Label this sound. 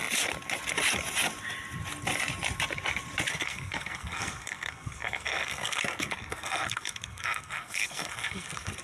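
rooster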